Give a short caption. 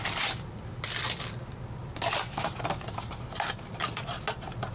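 Hands opening a cardboard trading-card blaster box: an irregular run of crinkling, tearing and cardboard rustling, with many sharp clicks and crackles.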